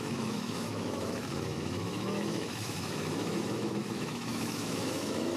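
Several V8 engines in stock demolition-derby cars revving up and down at once, the pitch of each rising and falling unevenly as the cars drive and manoeuvre.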